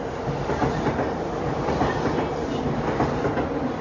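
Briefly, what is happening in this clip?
A 10-car E233 series electric commuter train passing through a station at speed without stopping. The wheels rumble and clack over the rail joints in a repeating pattern as the cars run past close by.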